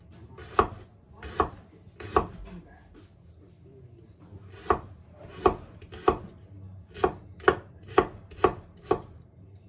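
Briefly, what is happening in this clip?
A knife slicing carrots on a wooden cutting board.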